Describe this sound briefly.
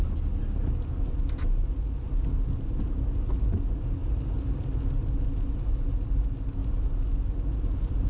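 Steady low rumble of a car being driven, heard from inside the cabin.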